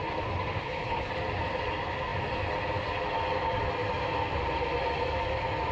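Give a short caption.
Unrebuilt Bulleid West Country class Pacific steam locomotive 34092 City of Wells working a train slowly toward the listener.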